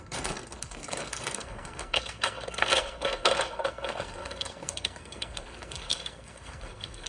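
Whole pecans poured from a plastic bag into the bowl of a kitchen scale, clattering in a rapid patter of small clicks with the bag rustling. The clatter is busiest in the middle and thins out toward the end.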